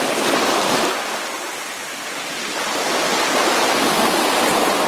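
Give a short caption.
Small waves breaking on a shingle beach and washing over the pebbles.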